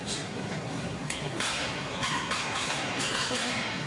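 Metal gym weights clanking, several sharp knocks and clinks at uneven intervals over the steady hum of a gym.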